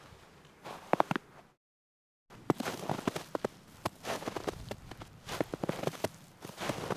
Sound effects > Human sounds and actions
The snowy season has arrived; Recording of footsteps in crunchy snow (slight wind) Recorded with the Sennheiser MKE600 on a Zoom H4n Pro
zoom, foley